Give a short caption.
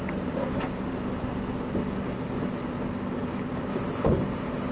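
Steady mechanical hum.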